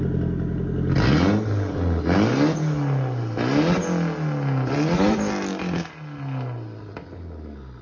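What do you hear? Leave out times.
Nissan 240SX's SR engine running through a straight-piped ISR dual-tip blast pipe. It idles.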